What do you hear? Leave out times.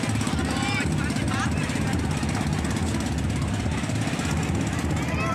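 A small engine running steadily with a fast, even rumble, under people's voices calling out.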